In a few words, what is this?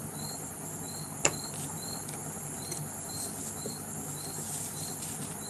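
cricket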